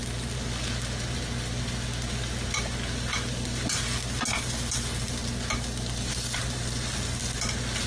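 Glass noodles and vegetables sizzling in a stainless steel skillet as they are tossed with a spatula and chopsticks, with scattered sharp clicks and scrapes of the utensils against the pan from about a third of the way in.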